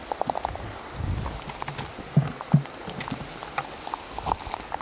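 Steady patter of rain dripping on leaves and the forest floor, with a few soft thumps and rustles as a tarp is spread out and gear set down on it.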